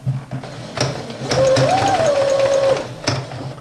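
Small domestic electric sewing machine stitching: a few slow stitches, then a fast run of about a second and a half with the motor whine rising and settling, stopping about three seconds in. Sharp clicks come just before and just after the run.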